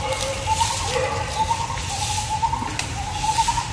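Outdoor ambience with a low steady rumble and a bird's short pitched calls repeating throughout. A single sharp click comes about three seconds in.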